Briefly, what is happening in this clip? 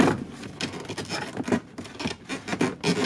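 Plastic lower dash cover being worked loose by hand.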